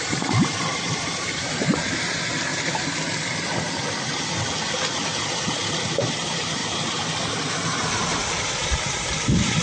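Steady rush of a mountain stream and small waterfall, with a few short splashes. The splashes come in a cluster near the end.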